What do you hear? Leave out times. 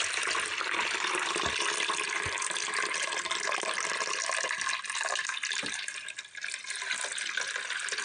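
Water pouring out of a tumble dryer's condensation tank through its spout into a plastic bucket: a few short splashes.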